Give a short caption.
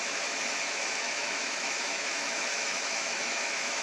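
LPG gas torch burning with a big flame, a loud, steady, even rushing hiss, as it heats a copper boiler up towards red heat for silver soldering.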